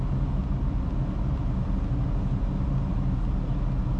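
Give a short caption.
Tractor-trailer's diesel engine and road noise at a steady cruise: a constant low drone that does not change.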